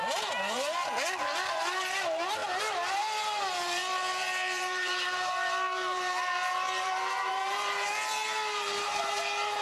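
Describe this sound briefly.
Open-wheel racing car's engine at high revs.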